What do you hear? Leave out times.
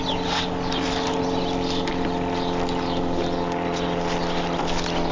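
A brush sweeping sawdust off freshly sawn pine boards in quick, hissing strokes.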